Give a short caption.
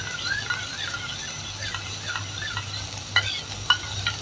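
Metal spoon stirring a cornflour-and-water slurry in a small steel bowl, faint.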